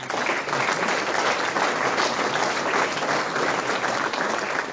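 Audience applauding, a dense steady clapping that begins suddenly and tapers slightly near the end.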